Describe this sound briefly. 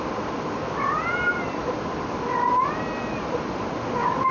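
A run of meow-like mewing calls from an unseen animal, each call bending up and down in pitch.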